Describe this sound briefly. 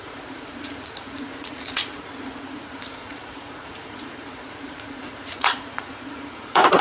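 Small clicks and scratches of a hobby knife blade slicing the tape on a plastic toy capsule ball.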